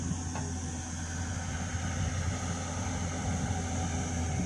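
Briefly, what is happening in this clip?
A steady low hum like a machine or engine running, with a constant high-pitched hiss above it.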